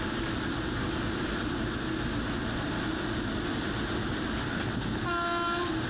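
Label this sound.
locomotive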